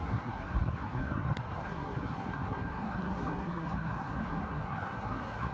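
Emergency vehicle siren sounding in quick, repeated pitch sweeps over a low, uneven rumble.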